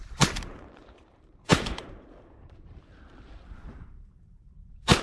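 Three shots from a 28-gauge shotgun, the first two about 1.3 s apart and the third about 3.5 s later, each trailing off briefly.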